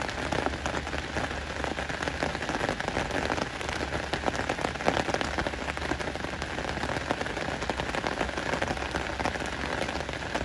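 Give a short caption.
Steady rain falling on the surface of a lake, a dense, even hiss of countless drops.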